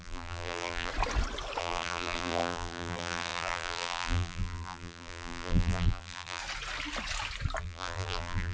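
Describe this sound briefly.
Water trickling and splashing.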